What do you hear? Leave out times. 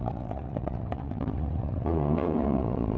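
V-twin motorcycle being ridden hard, its engine revving up in rising pulls through the gears as it runs down the street.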